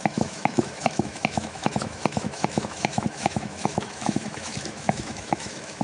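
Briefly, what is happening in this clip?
Hand churner (madani) beating thick cream in a steel bowl: a fast, steady clatter of the churner knocking against the metal, with wet churning, as the cream turns to butter.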